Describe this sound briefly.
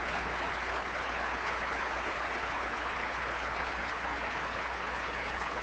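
Audience applauding, steady and unbroken.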